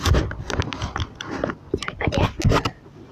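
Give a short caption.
Handling noise from a handheld recording device being picked up and turned: a quick run of clicks, knocks and rubbing against the microphone.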